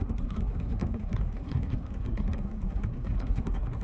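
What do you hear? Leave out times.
Continuous fast typing on an FL-Esports OG87 mechanical keyboard fitted with stock FL Silent Grey Snow silent switches, in a foamless injection-molded plastic case on an MDF desk. The keystrokes come as a dense, steady stream of muted thuds with a hollow plastic case resonance.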